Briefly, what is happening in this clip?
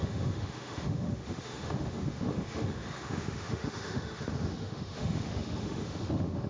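Riding a small motorcycle through street traffic: engine and road noise under heavy, gusting wind buffeting on the microphone.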